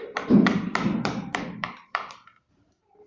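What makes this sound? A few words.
spoon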